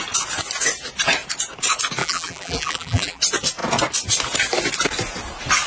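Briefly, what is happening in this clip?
Chopsticks clicking and scraping against an instant-noodle cup and ceramic bowls as noodles are mixed and eaten, with mouth and slurping noises.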